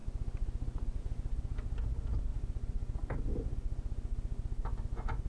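Scattered clicks and light knocks of cable connectors being unplugged and plugged into a cable tester's fixture board, the sharpest about three seconds in, over a steady low hum.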